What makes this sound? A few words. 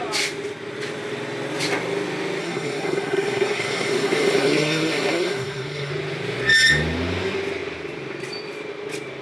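engine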